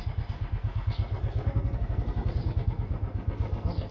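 Motorcycle engine running at low speed as the bike rolls slowly, a steady low throb of rapid, even pulses.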